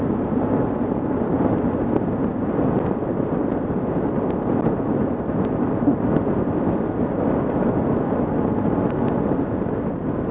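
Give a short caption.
Kawasaki KLR650's single-cylinder engine running steadily at road speed, mixed with wind rushing over the helmet-mounted camera's microphone.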